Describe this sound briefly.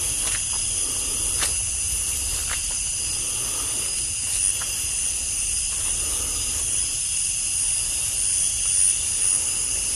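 A steady chorus of night insects held on several high pitches, with soft footsteps through grass and leaf litter and a few faint clicks.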